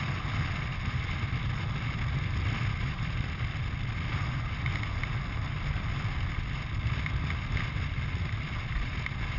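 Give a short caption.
Land sailing cart rolling fast over a hard dry lake bed, with wind buffeting the microphone and the frame rattling.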